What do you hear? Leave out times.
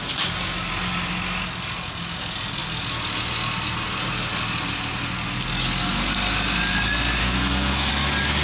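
A motor engine running, like a vehicle close by.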